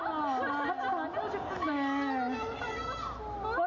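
Several voices talking over one another at once, loud chatter rather than one clear speaker.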